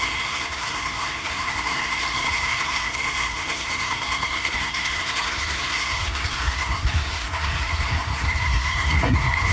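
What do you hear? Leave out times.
An RC rock crawler's electric motor and gears whining, the pitch rising and falling with the throttle as it drives through shallow water.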